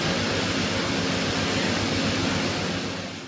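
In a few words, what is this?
diesel locomotive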